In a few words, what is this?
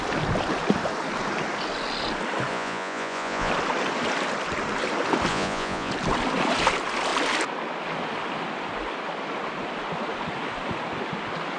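rain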